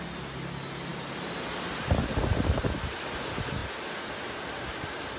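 Homemade electric motorcycle's rear wheel spinning off the ground under motor power: a steady whir with a faint high whine. About one and a half seconds in, a second-long cluster of low thumps.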